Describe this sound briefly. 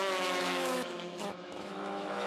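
Several race car engines in a pack passing at speed, their pitch repeatedly rising under acceleration and dropping with gear changes and braking, overlapping one another.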